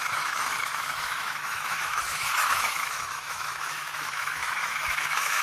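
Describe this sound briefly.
Battery-powered toy race car running on a segmented plastic Glow Tracks track: a steady whirring rattle of its small motor and plastic wheels clattering over the track links, swelling and fading as the car circles past.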